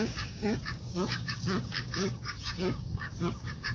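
Domestic duck giving a steady run of short quacks, about two a second: happy duck sounds.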